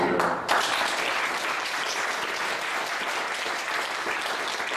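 Audience applauding: a few single claps, then full, steady applause from under a second in.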